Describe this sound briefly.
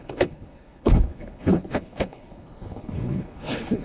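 A string of knocks and clunks inside a parked car as its occupants get out: a car door opening and people climbing out of their seats.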